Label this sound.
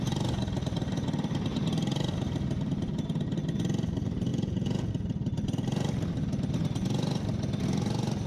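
racing car engine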